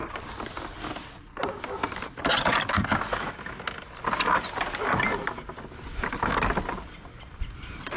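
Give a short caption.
A weathered wooden fence gate rattling and knocking as it is worked open by hand, with repeated sharp clicks and clinks of its metal latch.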